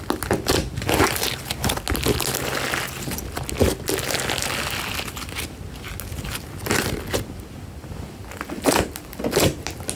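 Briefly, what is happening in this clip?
Hands squishing, stretching and poking glossy slime, giving irregular sticky clicks, pops and crackles in quick clusters with short quieter pauses.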